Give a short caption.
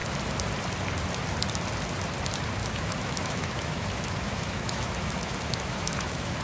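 Steady rain falling on grass, trees and a wet paved path, with sharp ticks of nearby drops scattered through the hiss.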